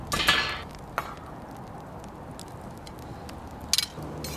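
A round steel grill grate scrapes and clanks into place on a steel fire-pit rim about half a second in, over a wood fire crackling with scattered pops. Near the end come two sharp metal clinks as a small steel bowl is set on the grate.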